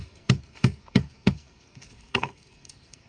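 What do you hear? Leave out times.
Knife chopping garlic on a cutting board: a few scattered knocks.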